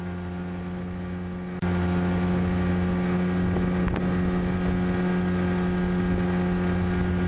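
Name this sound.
outboard motor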